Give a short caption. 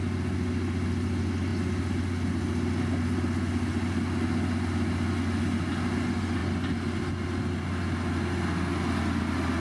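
Diesel engine of a LiuGong motor grader running steadily under load with a deep drone.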